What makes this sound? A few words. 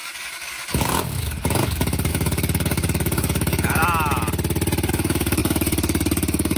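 motorcycle engine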